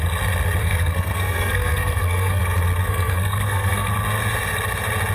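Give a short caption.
Racing go-kart engine heard from onboard, running at speed for the whole stretch, its pitch rising and falling as the kart accelerates and slows.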